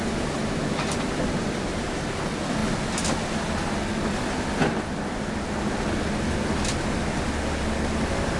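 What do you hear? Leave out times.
Bus engine and tyre noise heard from inside the cab, running steadily along a rain-wet road, with a few sharp clicks or knocks scattered through it.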